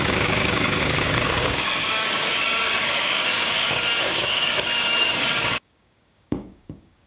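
Electric hand mixer running steadily, its twin beaters whisking cake batter in a glass bowl; it cuts off suddenly about five and a half seconds in. Two short knocks follow about a second later.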